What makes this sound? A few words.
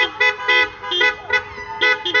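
car horn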